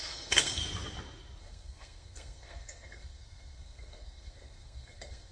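Metal clanking as an exhaust manifold is fitted against a Boss 302 small-block's cylinder head: a couple of sharp clanks about half a second and half a second in, the second ringing briefly, then faint clinks of metal parts and bolts.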